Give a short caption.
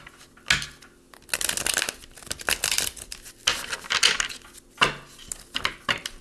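A deck of tarot cards being handled on a wooden table.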